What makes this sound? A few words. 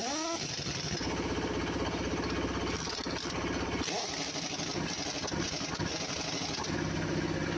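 impact wrench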